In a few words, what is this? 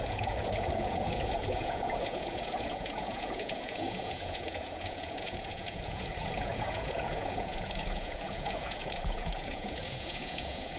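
scuba bubbles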